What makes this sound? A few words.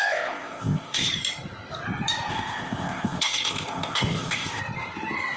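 rooster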